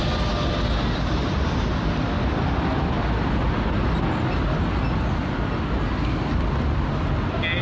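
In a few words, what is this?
urban ambience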